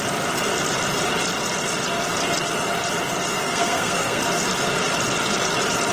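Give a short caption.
Large lathe turning a steel bar while a trepanning tool cuts a deep bore, with coolant pouring over the cut: a steady machine running sound with a faint steady whine over an even rush of flowing coolant.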